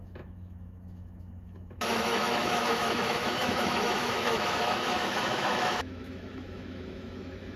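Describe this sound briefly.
Kitchen handling noise, with several sharp knocks and clinks.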